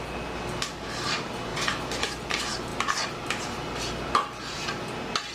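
A plastic spoon scraping thick mousse filling out of a stainless steel mixing bowl, with many short, irregular scrapes and light taps against the bowl.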